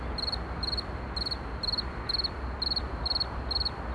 Cetatuia Park, Klausenburg, Rumänien - Cluj, Cetatuia, evening crickets
At the cetatuia hill. The sounds of local crickets in the evening.
international city scapes - field recordings and social ambiences